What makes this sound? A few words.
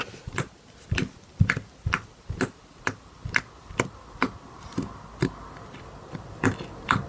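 slime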